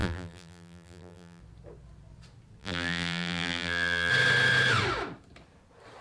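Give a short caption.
Whipped cream powder is tipped from a sachet into a plastic blender jug, with a run of light, regular tapping sounds. Two short knocks follow as the jug is handled.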